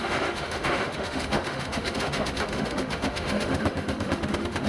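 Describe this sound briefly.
Steam whistles of a line of miniature traction engines blowing together: several whistles at different pitches overlap, some sliding up or down, and they start and stop.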